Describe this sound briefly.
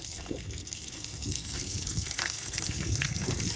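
Rainwater collected inside a jet boat's hull pouring steadily out of the open stern drain hole and splashing onto the ground below.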